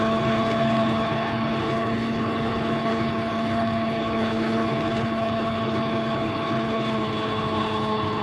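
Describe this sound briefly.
Big Stick 60 model airplane's engine running steadily in flight, picked up by the onboard FPV microphone.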